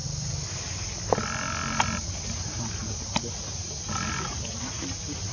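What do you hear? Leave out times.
Forest ambience: a steady high insect drone.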